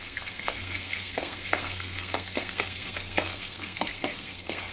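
Dried turkey berries (sundakkai vathal) frying in sesame oil in a steel kadai, a steady sizzle, while a steel spoon stirs them and clicks against the pan about twice a second.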